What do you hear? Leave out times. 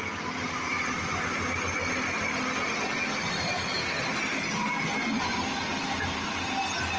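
Diesel engines of Hyundai and Hitachi crawler excavators running steadily while the machines dig in mud and water.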